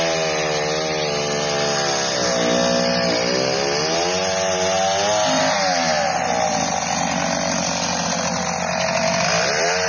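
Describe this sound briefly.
Petrol chainsaw running loudly.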